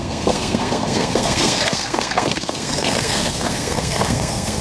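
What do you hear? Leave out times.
A sled sliding down a snowy slope.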